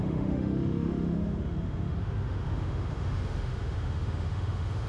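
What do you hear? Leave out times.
Steady road and traffic noise heard from a moving vehicle, mostly a low rumble. A few brief high toots come through.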